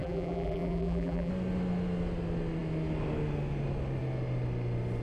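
Motorcycle engine running while riding, its pitch falling slowly and steadily as the revs drop, over a steady rush of wind noise.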